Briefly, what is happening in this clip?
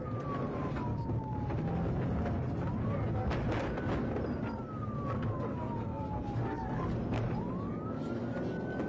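Emergency-vehicle siren wailing: each cycle rises quickly.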